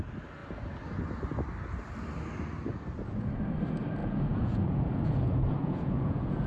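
Outdoor background noise: a steady low rumble that grows louder and fuller about three seconds in, with a few faint knocks near the start.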